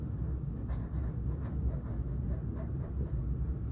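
Black felt-tip marker writing on a paper sticky note: a run of short, faint scratchy strokes starting about a second in, over a steady low hum.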